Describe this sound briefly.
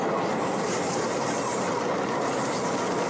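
Miniature ride-on steam train running steadily, heard from a passenger carriage: a constant rumble and clatter of small wheels on the track, with a few brief high-pitched noises now and then.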